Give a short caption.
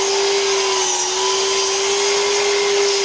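Festool KS 120 EB (Kapex) sliding mitre saw running under load, its blade cutting slowly through a thick softwood beam. The motor note dips a little and recovers.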